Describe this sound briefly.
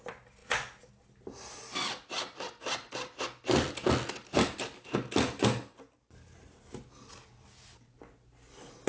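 A run of short, sharp clicks, scrapes and rasps as a metal handheld-shower slide bar is handled and screwed to the tiled wall with a cordless drill-driver.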